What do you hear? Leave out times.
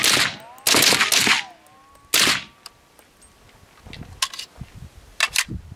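A suppressed FN15 carbine in .300 Blackout fired quickly.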